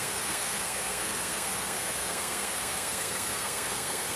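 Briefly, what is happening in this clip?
Small forest waterfall splashing over rocks in a steady rush, with a steady high-pitched hiss over it. A Japanese bush warbler sings faintly a few times through the water noise.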